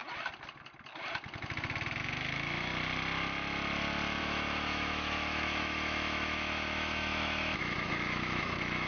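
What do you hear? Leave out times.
Walk-behind rotary lawn mower's small petrol engine, with a freshly cleaned spark plug, cranked on its pull cord.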